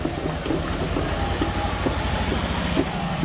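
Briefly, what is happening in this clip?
Police motorcycle engine running at walking pace close by, a steady low rumble.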